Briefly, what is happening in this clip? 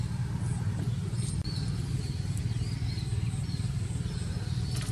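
Steady low hum with many faint, short bird chirps scattered throughout.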